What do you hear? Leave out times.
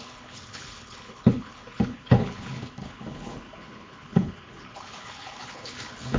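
Water running from a tap into a sink, with repeated knocks and clatter of things being handled.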